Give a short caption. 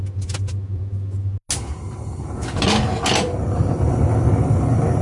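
Kitchen handling sounds: scattered light clicks and taps over a low hum.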